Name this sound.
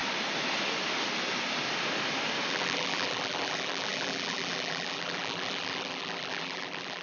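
freight train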